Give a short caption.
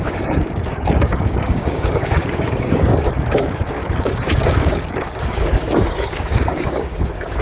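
Wind buffeting the microphone in a low, steady rumble, with choppy water slapping irregularly against the boat's hull.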